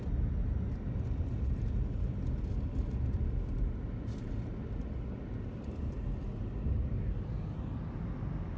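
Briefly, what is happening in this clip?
Steady low rumble of a car driving along city streets, road and engine noise with a few faint clicks.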